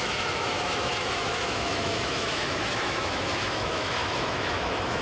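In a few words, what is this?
jet airliner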